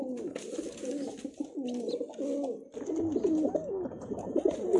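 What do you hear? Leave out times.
Domestic pigeons cooing, low warbling coos following one another almost without a break.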